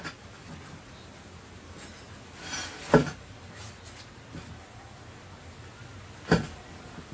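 Rubber inner tube and small tyre being handled and pushed together: a short rubbery rustle, then two sharp knocks about three seconds apart.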